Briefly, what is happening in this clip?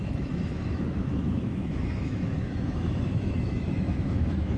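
BNSF double-stack intermodal freight train's well cars rolling past at close range: a steady rumble of steel wheels on rail that neither builds nor fades.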